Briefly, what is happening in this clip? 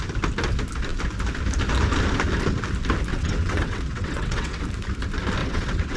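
Steady rain falling, with many separate drops ticking on hard surfaces close by.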